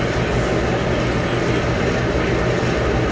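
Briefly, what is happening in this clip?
A steady low hum with an even hiss, the sound of a running machine such as a fan or air conditioner in the room.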